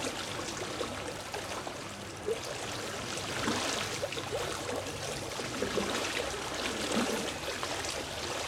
Soundscapes > Nature
Ambisonics Field Recording converted to B-Format. Information about Microphone and Recording Location in the title.